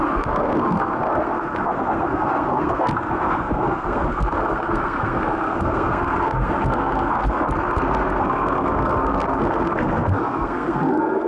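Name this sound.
underwater ambience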